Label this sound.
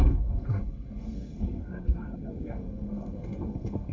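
thump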